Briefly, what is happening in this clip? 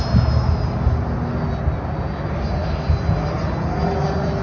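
Electric ducted-fan whine from an RC foam Mirage jet making fast passes overhead.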